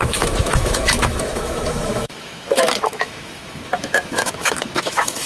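A car tyre rolls over a row of laundry detergent pods, giving a rapid series of sharp pops and crackles over a low tyre rumble on asphalt. About two seconds in it cuts to a fainter scene: a tyre flattening paper-wrapped cylinders, with a short burst of crunching and then scattered crinkles and cracks.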